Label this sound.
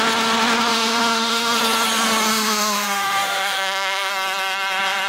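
boat engine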